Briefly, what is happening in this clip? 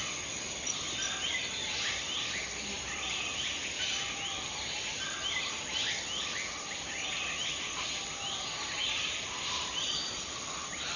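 Forest ambience: many birds calling in short, falling chirps and whistles over a steady, high-pitched insect drone.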